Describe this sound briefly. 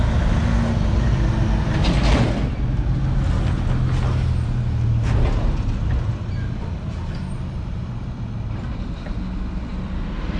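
Heavy diesel trucks driving past with a steady low engine drone.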